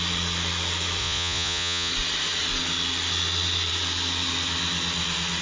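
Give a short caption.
Electric machine polisher running steadily while buffing polish into a jet ski's hull: a motor hum with a high whir, with small shifts in the motor note as the pad is worked over the surface.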